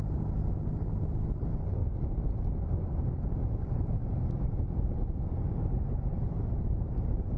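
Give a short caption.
1996 Honda CMX250C Rebel's parallel-twin engine pulling away and accelerating up through the gears. Its pitch rises.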